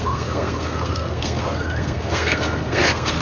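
A faint, wavering whistle-like animal call that rises in pitch about one and a half seconds in, over a steady low hum, with a few brief rustles.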